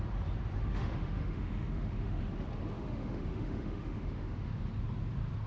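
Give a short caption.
Heavy construction machinery running: the steady low rumble of the excavator's and dump truck's diesel engines.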